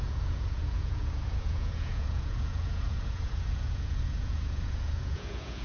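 Steady low outdoor rumble with no distinct events; the sound changes abruptly near the end.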